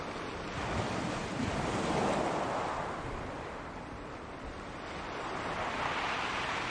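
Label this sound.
ocean waves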